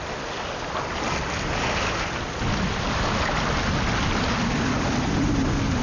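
Wind and ocean waves rushing past a sailboat under way, with wind buffeting the microphone; the rush grows louder about two and a half seconds in.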